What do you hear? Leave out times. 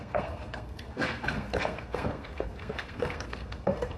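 A dog eating dry kibble from a plastic Fun Feeder slow-feeder bowl: irregular clicks and clatters as kibble and teeth knock against the plastic ridges, mixed with chewing.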